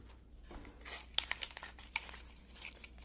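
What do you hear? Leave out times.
Clear plastic binder pocket pages crinkling and rustling as business cards are slid into the sleeves and handled, an irregular run of short crackles with a few sharper clicks.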